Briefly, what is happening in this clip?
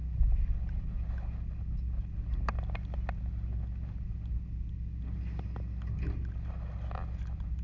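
Party fishing boat's engine running steadily with a low drone, under scattered clicks and knocks.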